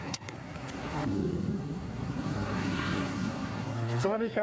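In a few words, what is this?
road traffic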